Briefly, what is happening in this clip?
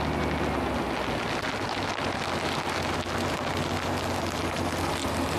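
Pickup truck driving up a gritty asphalt lane, tyres crackling over loose grit.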